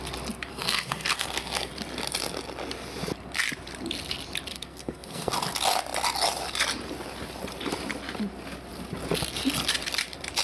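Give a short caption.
Two people biting into and chewing crisp fuchka (pani puri) shells filled with tamarind water: a continual run of crackling crunches.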